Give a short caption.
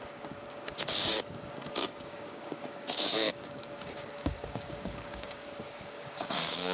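Cordless drill/driver running in four short bursts, driving screws through the Starlink roof mount's base into the shingled roof; the last burst is the longest.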